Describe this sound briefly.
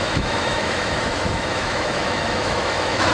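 Fire engines running at the scene with a steady noise.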